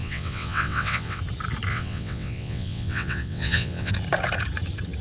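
Hard plastic clicks and scrapes as Plarail toy train cars are fitted together and set onto plastic track, a few sharp clicks bunched a little past the middle, over a low steady background rumble.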